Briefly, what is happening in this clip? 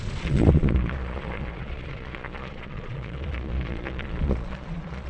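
Scooter wheels rolling over a loose gravel-and-dirt surface.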